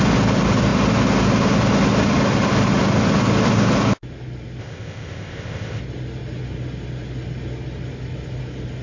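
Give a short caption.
New Holland TX-series combine harvester running with a steady engine hum.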